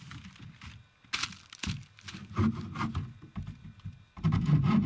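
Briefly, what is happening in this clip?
Hand saw cutting through wood in quick, even back-and-forth strokes.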